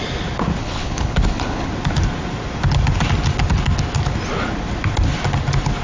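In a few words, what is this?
computer keyboard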